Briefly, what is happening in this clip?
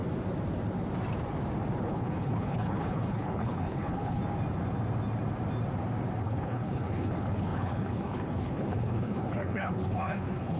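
Steady engine and road noise inside a Honda four-wheel-drive car's cabin, cruising at about 85 mph with the engine near 4,000 rpm.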